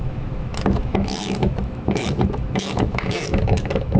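Hand ratchet with a Torx T45 bit clicking in short bursts as it is swung back and forth on a Ford Bronco tailgate hinge bolt.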